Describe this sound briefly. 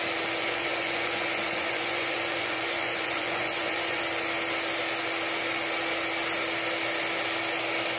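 Small hose-fed rotary polisher running steadily with its pad on a car door handle, polishing out fingernail scratches in the paint: an unbroken steady hum with a strong hiss.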